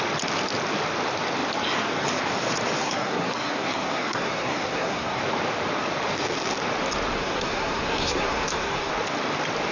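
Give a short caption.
A river stream running steadily over rocks, with scattered sharp clicks from cooked river shellfish shells being handled and eaten by hand.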